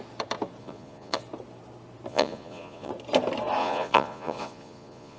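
Hand removal of the plastic shroud from a Factory Cat walk-behind scrubber's disc scrub deck: scattered light clicks and knocks of the shroud and its fasteners being worked loose, with a small cluster of them a little past three seconds in.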